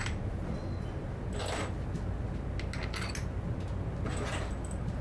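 Loose steel screws clinking and rattling as they are picked up and handled: a handful of short metallic clicks and rattles, spaced a second or so apart.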